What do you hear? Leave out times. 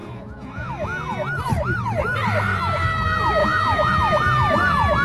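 Police siren in a fast yelp.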